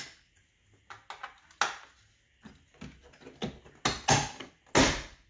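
Small plastic clicks as wiring connectors are plugged into a Ford F-150's power-window switch bezel. Then come three loud sharp snaps and knocks in the last two seconds as the bezel is pressed into the plastic door trim panel.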